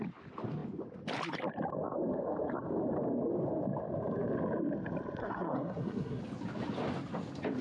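Water sloshing and gurgling, with one short sharp burst of splash-like noise about a second in.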